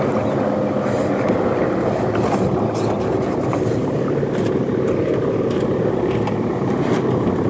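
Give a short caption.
Fishing boat's outboard motor running steadily.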